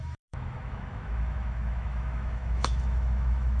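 Golf iron striking a ball: one sharp click about three seconds in, over a low steady rumble.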